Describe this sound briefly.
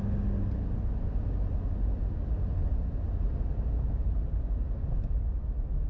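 Inside the cabin, the Toyota Fortuner's 2.8-litre turbo-diesel four-cylinder and steady road rumble as the SUV slows from about 110 km/h in drive. The engine note climbs and steps as the six-speed automatic downshifts.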